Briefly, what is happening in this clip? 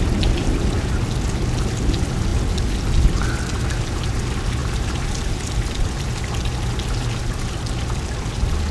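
Heavy rain falling steadily.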